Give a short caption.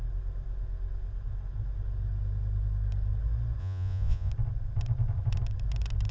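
A car driving slowly over a rough gravel and cobbled road: a heavy, steady low rumble, with the frequent crackle and clicks of stones and gravel under the tyres.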